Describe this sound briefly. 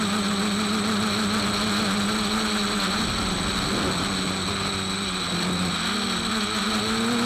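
A motor running without a break, its steady pitched drone slowly rising and falling in speed.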